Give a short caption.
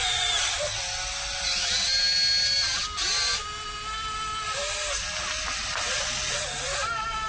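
1:14 scale RC Caterpillar 330D excavator working, its small electric motors and gearboxes whining in a string of short runs whose pitch rises and falls as the boom, arm and bucket move, with brief pauses between moves.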